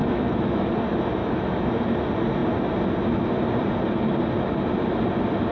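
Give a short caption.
Steady cabin noise from an Eclipse 500 jet's twin Pratt & Whitney PW610F turbofans running at low power while the plane taxis slowly.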